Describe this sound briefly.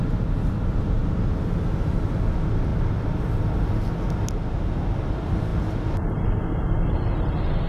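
Steady cabin noise of a car travelling at motorway speed: a low rumble of engine and tyres on a wet, slushy road, unbroken throughout.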